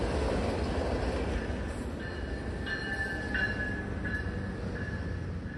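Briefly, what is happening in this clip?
Freight train rolling past with a steady low rumble and wheel clatter.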